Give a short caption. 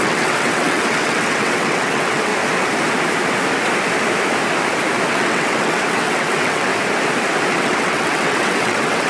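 Whitewater rapids rushing steadily over rocks.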